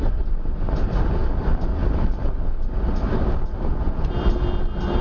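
Steady road and wind noise heard from inside a car's cabin at highway speed, a constant low rumble. A faint steady tone joins in near the end.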